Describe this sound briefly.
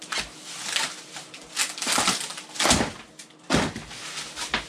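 Clear plastic stretch wrap crinkling and rustling as it is pulled off flatpack MDF cupboard panels, with irregular bursts and a few knocks of the boards being handled.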